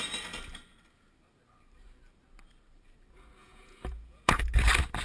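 The 125 cc two-stroke engine of a KZ shifter kart runs at low revs and cuts out about half a second in, leaving things fairly quiet. Near the end come loud rustling, scraping and knocks right on the microphone as the helmet-mounted camera is moved about.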